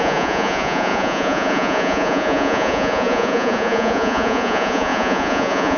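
A steady, loud engine drone running without a break and without rising or falling in pitch.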